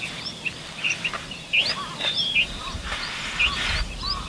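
Small birds chirping, many short quick calls that bend up and down, with a soft rubbing sound of bajra dough being kneaded by hand, strongest about three seconds in.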